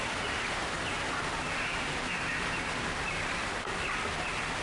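Steady outdoor hiss with faint, short bird chirps repeating every second or so, and one sharp tap about four seconds in.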